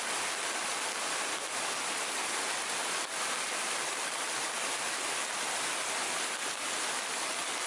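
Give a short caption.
Small creek running over stepped rock ledges and little falls: a steady, even rush of water.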